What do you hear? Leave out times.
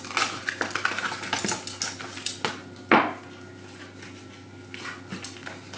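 Paper rustling and crinkling as it is handled and laid flat on a cutting board, with scattered sharp taps and clicks of a small metal tool and hands on the board.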